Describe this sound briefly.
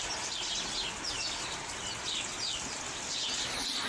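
A chorus of small birds chirping with many quick, falling calls over a steady hiss of rain.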